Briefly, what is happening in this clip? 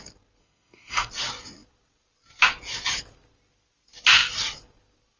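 Kitchen knife slicing a peeled raw green mango into long strips on a wooden cutting board.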